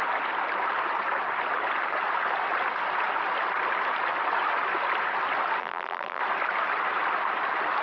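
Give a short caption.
Small rocky forest stream running steadily over stones and a low cascade.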